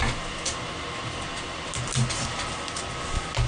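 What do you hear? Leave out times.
Scattered light clicks and taps.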